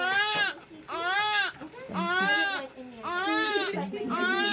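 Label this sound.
baby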